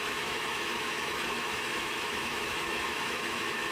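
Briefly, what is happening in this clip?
Countertop blender running, blending chilies and garlic in vinegar.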